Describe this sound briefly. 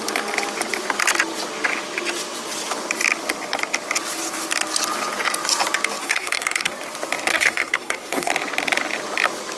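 Screwdriver backing out the screws that hold a 1999 Toyota 4Runner's instrument cluster in the dash: irregular small clicks, ticks and scrapes of the tool and screws against metal and plastic.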